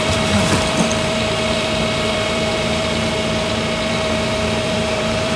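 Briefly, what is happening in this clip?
Truck-mounted dumpster grinder running, a steady hum with a constant whine held throughout.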